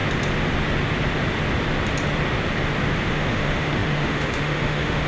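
Computer mouse clicking three times, about two seconds apart, each a faint quick double tick, over steady microphone hiss.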